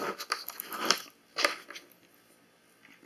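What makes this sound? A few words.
pen on paper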